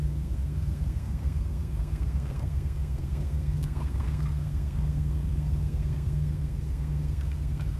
青螺村, Huxi Township - Tide
Tide, In the coastal edge, Seabirds sound, The distant sound of fishing vessels
Zoom H2n MS+XY
21 October, 16:48